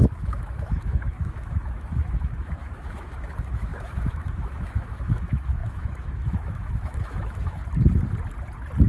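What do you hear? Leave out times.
Heavy rain pattering steadily on the lake and the bank.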